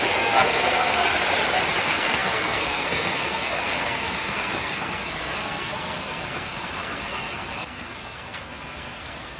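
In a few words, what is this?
noise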